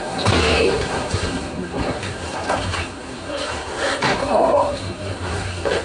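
A single sharp thump about half a second in, followed by low, indistinct talking.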